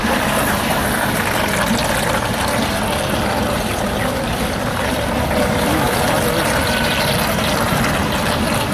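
Steady rushing noise of choppy open water.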